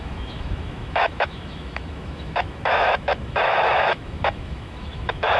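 Air traffic control scanner radio crackling with short bursts of static that cut in and out sharply several times, over a low steady rumble from the airfield.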